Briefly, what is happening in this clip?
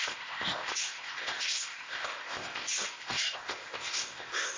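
Sabres clashing in a fast duel.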